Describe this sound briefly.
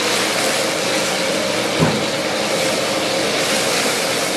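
Diced meat frying and sizzling in oil in a wok over a high gas flame, a continuous loud hiss, with a few sharp clinks of the metal ladle against the wok.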